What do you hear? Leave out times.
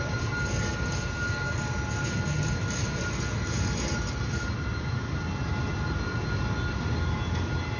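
Diesel-electric locomotive engine running with a steady low rumble throughout, under a steady thin high tone.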